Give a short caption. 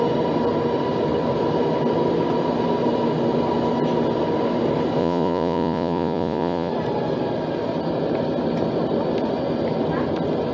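Steady cabin noise of an Embraer 195 jet taxiing, its twin turbofan engines humming with several held tones.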